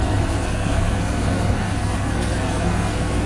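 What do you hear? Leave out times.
Steady low rumble and hiss of a tabletop stove burner heating a moka pot, unchanging throughout.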